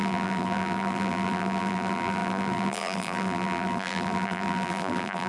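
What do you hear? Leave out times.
Steady electrical hum under quiet room tone.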